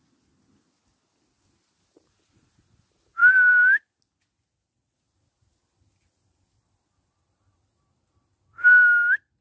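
A person whistling two short notes about five seconds apart, each a steady, loud note of about half a second that lifts in pitch at the end, with some breath hiss.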